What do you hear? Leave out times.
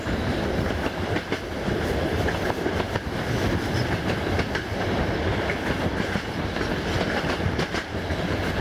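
Passenger train coaches rolling along the track at speed: a steady rumble with the clickety-clack of the wheels over rail joints, heard from an open coach window.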